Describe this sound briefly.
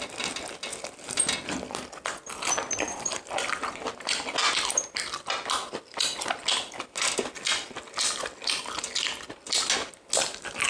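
Close-miked eating: a person biting and chewing crisp fried chicken, with many sharp, irregular crunches.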